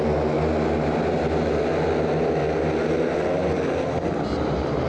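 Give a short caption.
Speedway motorcycles racing: 500 cc single-cylinder methanol-burning engines running hard, their pitch sweeping down and up again over and over as the riders lap the track.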